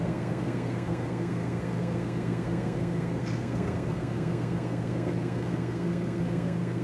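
Steady hum with several low held tones from a TEMU2000 Puyuma electric train standing at the platform with its onboard equipment running, and a couple of faint clicks near the middle.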